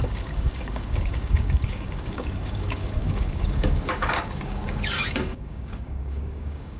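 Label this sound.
frying oil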